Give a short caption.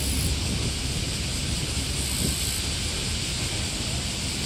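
Strong wind buffeting the microphone, a steady fluttering low rumble with hiss over it.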